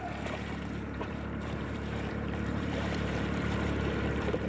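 Hooked catfish thrashing and splashing at the water's surface beside the boat as it is reeled in, over a steady low motor hum.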